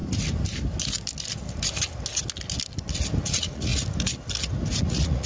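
Metal spoon scraping and clinking against wet pebbles and gravel as it digs, a quick irregular run of small clicks and scrapes, several a second, over a steady low rumble.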